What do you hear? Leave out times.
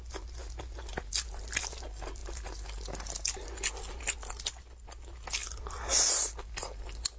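Close-miked chewing and biting of blood sausage and spicy pickled cabbage: a dense, irregular run of small wet clicks and crunches from the mouth, over a steady low hum.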